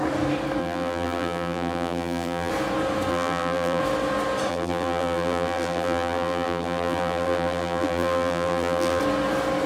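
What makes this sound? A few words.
machine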